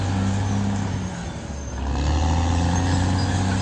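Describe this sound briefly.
Caterpillar D6R XL bulldozer's diesel engine running hard.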